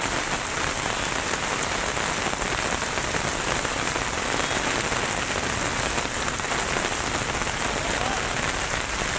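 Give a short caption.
Heavy rain falling steadily on a street, a continuous even hiss.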